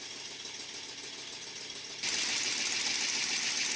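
Ford Boss 302 V8 running after a cold start, first heard from inside the truck's cab. About two seconds in it becomes much louder, heard at the open hood, with a fast, even ticking of exhaust puffing out of leaking headers.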